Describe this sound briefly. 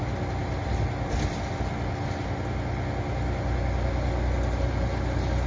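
Scania Omnicity bus on a Scania L94 chassis heard from inside the passenger saloon while under way.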